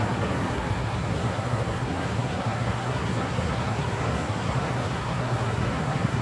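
Steady low rumble and hiss of a moving vehicle, heard from on board as it travels downhill.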